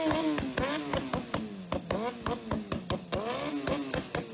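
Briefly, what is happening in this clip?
Motorcycle engine revved hard again and again through a short, wide open exhaust, its pitch rising and falling in quick repeated blips, with many sharp pops and bangs as unburnt fuel ignites in the exhaust and shoots out as flames.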